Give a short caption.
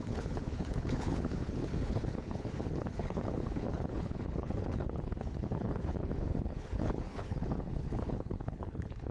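Adventure motorcycle engine running while riding a rough dirt road, with wind buffeting the microphone and scattered knocks from the bumpy surface.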